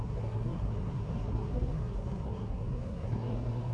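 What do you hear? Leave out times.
Volvo B11R coach's 11-litre six-cylinder diesel and road noise heard from inside the cabin while it drives: a steady low rumble.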